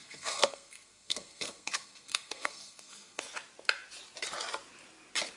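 Paper and card being handled on a tabletop: a string of short, irregular rustles and light clicks as a sheet of patterned scrapbook paper is moved and pressed.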